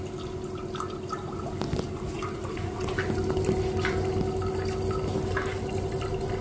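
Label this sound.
draining water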